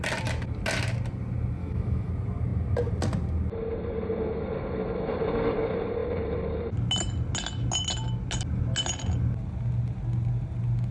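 Ice cubes dropping and clinking against glass. There are a few sharp clinks near the start, a steady hum in the middle, then a quick run of ringing clinks about six and a half to eight and a half seconds in.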